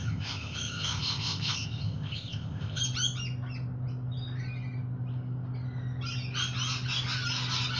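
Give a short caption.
A flock of lorikeets chattering and calling in a dense, continuous stream of high calls.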